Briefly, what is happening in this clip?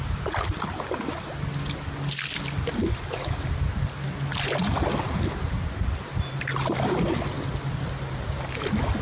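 Kayak paddle strokes.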